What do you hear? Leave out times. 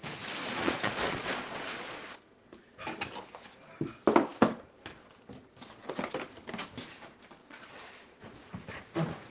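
Belongings being handled and moved: rustling of plastic and bags, with irregular knocks and thuds as a suitcase, box and other items are shifted and set down.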